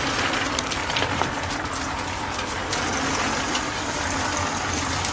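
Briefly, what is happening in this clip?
Miniature DIY sand-sifting machine running steadily: a small electric motor drives a crank arm that shakes a mesh sieve, with sand and small pebbles rattling and pouring through.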